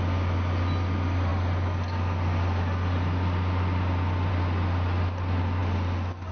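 A steady low machine drone with a hiss over it, cutting off abruptly shortly before the end.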